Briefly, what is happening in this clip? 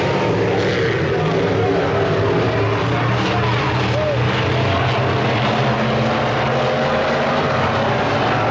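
A pack of dirt-track sport modified race cars' V8 engines running at racing speed, a continuous loud engine noise whose pitch keeps rising and falling as the cars accelerate and lift around the oval.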